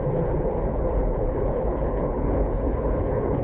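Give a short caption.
Seibu 6000-series electric train with a Mitsubishi full-SiC VVVF inverter accelerating.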